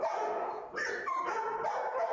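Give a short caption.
Many kennelled shelter dogs barking at once, a loud continuous din of overlapping barks with no break.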